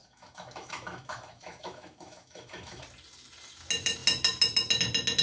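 Eggs and blended tomatoes being beaten in a glass bowl with a utensil, clinking and scraping against the glass. About four seconds in the strokes turn into a fast, even clinking, around nine a second, with the bowl ringing.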